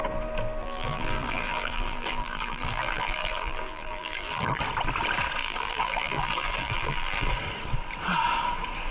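Water splashing and gurgling, with irregular clicks and the loudest splash about four and a half seconds in.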